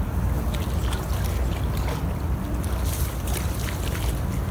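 Small hooked carp splashing and thrashing at the water's surface as it is reeled to the ditch bank, in a run of short sharp splashes, over a steady low rumble.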